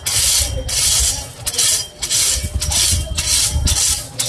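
A rake scraping and dragging through loose gravel in repeated strokes, about two a second, the stones rattling against the tines.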